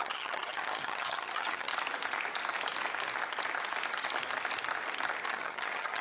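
Applause from seated members of parliament: many hands clapping together, breaking out suddenly and then holding steady.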